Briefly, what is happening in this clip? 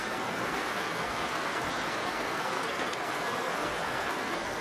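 Steady rain falling on wet pebbles, puddled gravel and paving slabs: an even, unbroken hiss.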